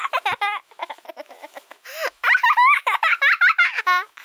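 A high-pitched human voice giggling and squealing in quick rising-and-falling calls, loudest in the second half.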